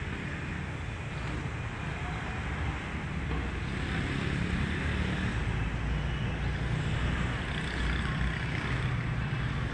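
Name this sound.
road traffic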